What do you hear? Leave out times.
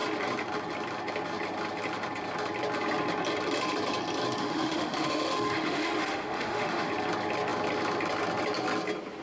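Drill press running, its twist bit cutting holes through a forged steel blade handle: a steady motor hum with the grinding of the bit in the steel.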